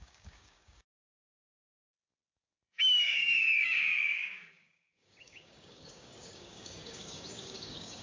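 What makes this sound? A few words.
bird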